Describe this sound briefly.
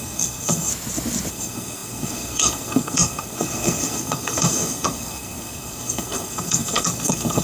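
Scattered light clicks and clinks of small metal parts being handled and fitted at the top of a motorcycle engine's cylinder block.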